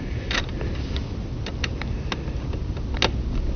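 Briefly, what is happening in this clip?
Scattered light clicks and taps of hand tools and small fasteners being handled while a radiator guard's screws and washers are fitted, about eight at irregular spacing.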